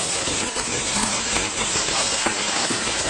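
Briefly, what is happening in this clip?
Aerial fireworks bursting overhead in a dense, continuous crackle of many small pops, steady and loud, with no single big bang standing out.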